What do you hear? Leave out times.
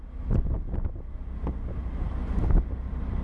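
Auto-rickshaw (tuk-tuk) engine running while under way, heard from inside the open cab with road and wind noise and passing traffic. The engine note drops away briefly a couple of times.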